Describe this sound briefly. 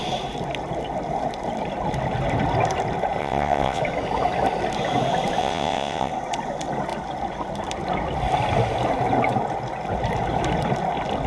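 Scuba diver breathing through a regulator underwater.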